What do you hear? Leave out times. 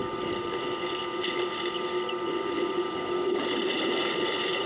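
Elephants wading and splashing in a waterhole: uneven sloshing and splashing of water that swells and fades, over a steady faint hum.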